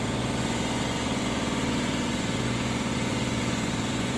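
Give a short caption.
Engine of a motorized outrigger boat running steadily under way, a loud continuous drone, with water rushing and splashing along the hull.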